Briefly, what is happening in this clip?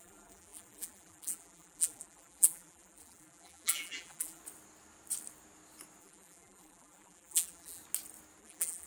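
Close-up chewing of crunchy popcorn.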